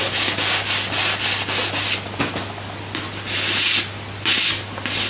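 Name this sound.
pastel on paper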